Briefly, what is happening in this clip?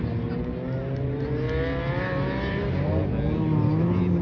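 Several race car engines revving hard through the gears as cars race around the track, their pitches rising and falling over one another.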